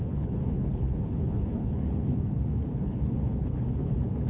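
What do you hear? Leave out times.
Steady cabin noise inside an Airbus A320-211 seated by the wing on the approach: the CFM56-5A turbofan and the airflow over the fuselage, a level low rumble with a faint hum that does not change.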